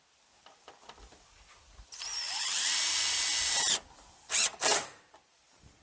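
Cordless drill driving a roofing screw through a corrugated metal roof panel: the motor spins up with a rising whine about one and a half seconds in, runs steadily for nearly two seconds and stops sharply. Two short loud bursts follow about a second later.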